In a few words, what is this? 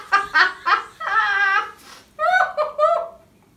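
laughter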